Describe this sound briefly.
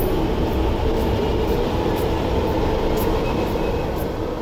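MTR West Rail Line electric multiple-unit train running alongside an underground platform: a steady rumble of wheels on rail, with the whine of the traction motors on top.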